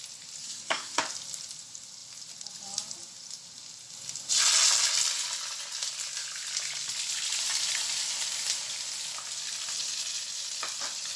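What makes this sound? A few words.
frying food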